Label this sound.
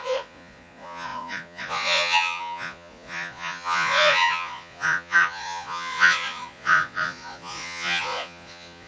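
goose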